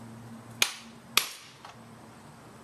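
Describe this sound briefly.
Sharp metal-on-metal clicks and taps on the clamped steel body of a dovetail infill plane. First come scattered single knocks.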